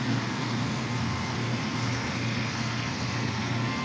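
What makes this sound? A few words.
rice mill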